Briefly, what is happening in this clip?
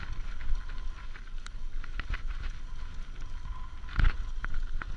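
Mountain bike riding over bumpy grass, its parts rattling and knocking, with wind rumbling on the microphone.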